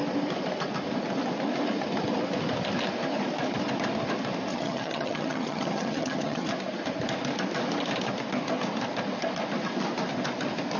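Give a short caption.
Ride-on miniature live-steam railway train rolling along its ground-level track: a steady rumble with many quick, irregular clicks from the wheels running over the rail.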